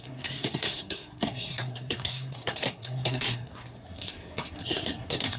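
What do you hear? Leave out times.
Metal spoons clinking and scraping against plates as several people scoop up pasta, in quick irregular clicks, over a faint steady low hum.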